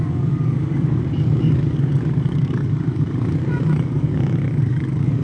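A column of many small motorcycles riding past close by on a dirt track, their engines making a dense, steady drone.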